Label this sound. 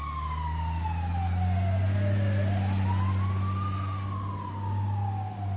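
fire truck siren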